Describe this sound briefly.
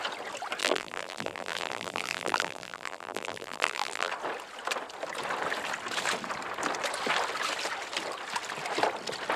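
Sea water lapping and splashing against a kayak hull in irregular slaps, as a hooked European sea bass splashes at the surface alongside and is brought aboard.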